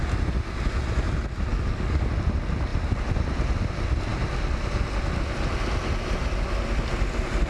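Wind buffeting the microphone during a storm outflow: a steady, heavy low rumble under a rushing hiss.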